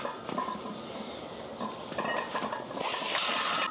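Loaded Olympic barbell and its plates clinking and rattling in a power rack during a bench press rep, over steady gym background noise. A hissing burst comes about three seconds in and lasts nearly a second, then the bar settles back on the rack.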